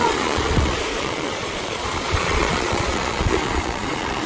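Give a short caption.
Small waves breaking and washing up the sand in a steady hiss.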